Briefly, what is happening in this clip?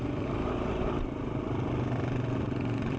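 Sport ATV engine running steadily under way, its note wavering a little with the throttle, over low wind rumble.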